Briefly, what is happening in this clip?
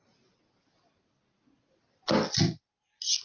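A person sneezing.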